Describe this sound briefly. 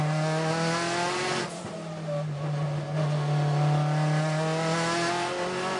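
Mitsubishi Lancer Evolution time-attack car's turbocharged four-cylinder engine, heard from inside the stripped race cabin at full throttle on a flying lap. Its pitch climbs again and again through the gears, falling sharply under braking and downshifts a few times before pulling up again.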